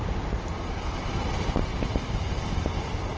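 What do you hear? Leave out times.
Strong wind blowing across the microphone, a continuous rush with constant buffeting that rises and falls in strength.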